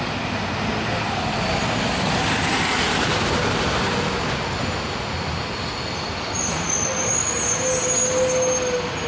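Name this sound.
bus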